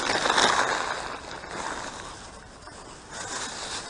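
Thin plastic shrink-wrap from a beer multipack crinkling as it is crumpled and stuffed into a rubbish sack, loudest in the first second or so, then fading, with a little more rustling near the end.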